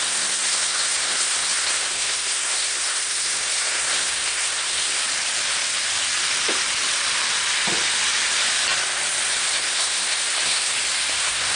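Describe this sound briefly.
Vegetables going into a hot, oiled cast-iron wok.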